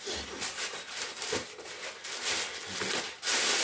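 Gift wrapping being handled and unwrapped, rustling and crinkling irregularly, with a louder burst of rustling near the end.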